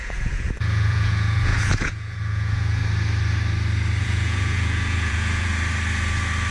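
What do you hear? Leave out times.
A fishing boat's engine running steadily at speed, a deep, even hum, with water rushing past the hull.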